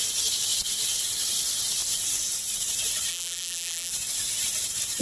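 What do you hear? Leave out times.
Banana slices sizzling in butter and caramelizing sugar on a flat griddle pan over a low gas flame: a steady, gentle high hiss.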